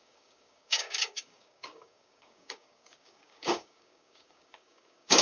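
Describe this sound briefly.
Rummaging through a pickup truck's cab: scattered clicks and rustles of things being moved about.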